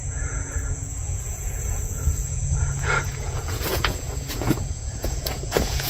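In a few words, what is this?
footsteps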